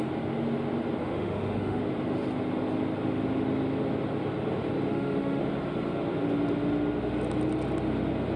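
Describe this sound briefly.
Diesel railcar engine pulling away under power, heard from inside the car, with a roaring running sound.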